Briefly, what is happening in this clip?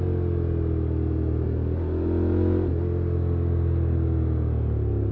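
Honda NC750X's parallel-twin engine through its stock exhaust, heard from on board while riding: it revs up and eases off again and again, its pitch rising and falling, with several quick gear changes.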